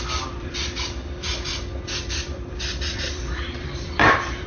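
Aerosol coconut oil cooking spray hissing in short bursts, about two a second, as a muffin tray is greased so the batter won't stick. About four seconds in there is a single sharp knock, the loudest sound.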